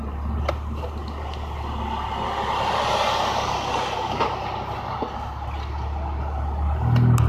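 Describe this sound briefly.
Straight-piped 2014 Ford Focus ST's turbocharged 2.0-litre four-cylinder heard from inside the cabin.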